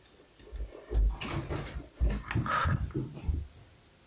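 A plastic action figure being handled and set down on a wooden tabletop: a series of dull knocks and scuffs, with the heaviest thuds about a second in and again past two seconds.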